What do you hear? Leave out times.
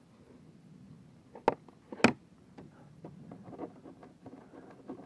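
Irregular light taps and clicks from close handling.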